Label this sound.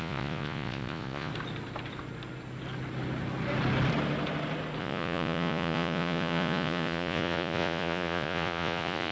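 truck engine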